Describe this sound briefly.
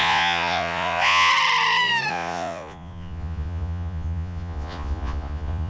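A Toyota Tacoma pickup's engine revving up and down as it climbs a sandy ledge.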